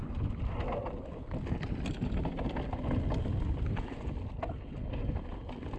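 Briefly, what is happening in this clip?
Wind buffeting the action camera's microphone over the rumble and rattle of a Trek Remedy 7 full-suspension mountain bike rolling fast down a dirt trail, with irregular knocks from the rough ground.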